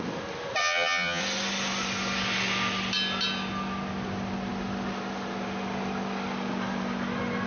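Illuminated tram's horn tooting briefly about half a second in and again about two and a half seconds in, with a loud hiss between the toots. A steady low hum sets in after the first toot.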